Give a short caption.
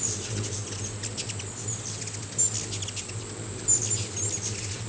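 A swarm of hummingbirds at feeders: wings whirring as birds zip close past one after another, a sound likened to light sabres, with many short high-pitched chirps scattered throughout.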